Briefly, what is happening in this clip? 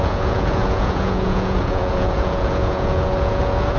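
Heavy wind buffeting on the camera microphone of a Kawasaki Ninja 1000 at expressway speed.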